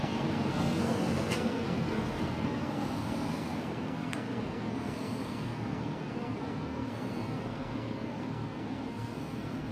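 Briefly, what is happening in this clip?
Air King MR20F box fan with a Westinghouse motor running on a reduced speed setting: a steady rush of air over a low motor hum.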